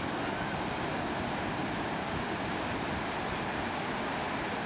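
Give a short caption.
Ocean surf breaking on a sandy beach: a steady, even rush of water noise with no distinct wave-by-wave surges.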